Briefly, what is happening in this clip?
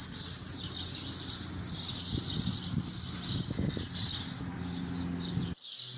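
Birds chirping busily throughout, a dense chorus of short repeated high chirps.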